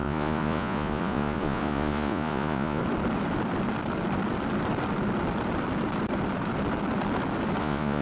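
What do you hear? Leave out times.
Snowmobile running steadily at speed: an even engine and track noise.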